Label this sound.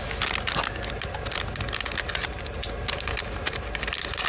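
paper packet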